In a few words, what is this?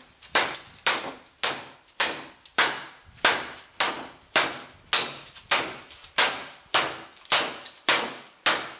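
blade chopping wood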